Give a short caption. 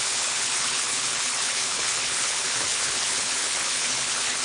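A faint low hum.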